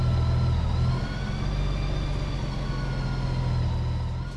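Honda Goldwing GL1800's flat-six engine idling steadily, fading out near the end.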